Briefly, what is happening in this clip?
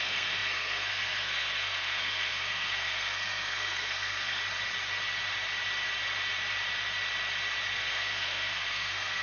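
Dyson Airwrap hair styler running: a steady rush of air through the curling barrel with a thin, steady high whine.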